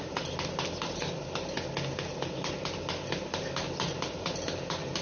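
Chopped onion and tomato frying in a pan, crackling with many small irregular pops, over a faint low steady hum.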